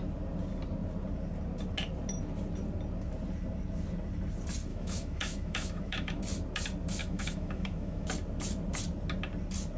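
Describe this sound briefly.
Steel wire brush scrubbing scale off a red-hot, freshly twisted H13 steel punch blank held in a vise.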